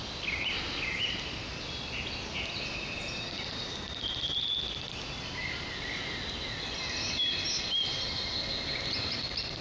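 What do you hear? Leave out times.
Woodland birds chirping and calling.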